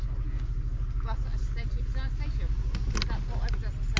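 Outdoor background with a steady low rumble, faint voices of people nearby, and a few light clicks near the end as plastic action figures are handled on a table.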